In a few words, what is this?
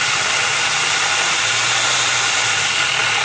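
power tool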